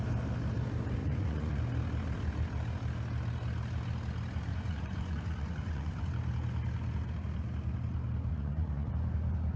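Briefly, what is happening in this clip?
Toyota LandCruiser 200 series V8 engine idling steadily.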